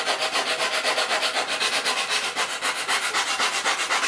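80-grit sandpaper on a flat sanding stick rubbing back and forth over balsa wood in quick, even strokes, shaping a wingtip fillet.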